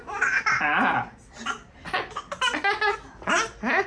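A baby laughing in repeated short bursts, with a man laughing along.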